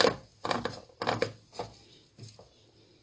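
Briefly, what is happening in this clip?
A spoon scooping the moist cornmeal cuscuz mixture from a pot and packing it into an aluminium ring mould: irregular clusters of scraping, clinking and soft knocks, with quieter gaps between them.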